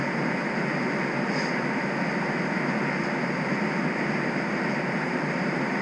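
Steady, even hum and hiss inside a streetcar standing still in the rain, with a faint steady high whine on top.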